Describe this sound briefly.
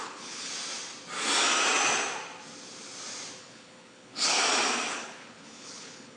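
A man breathing hard under exertion during a set of dumbbell biceps curls.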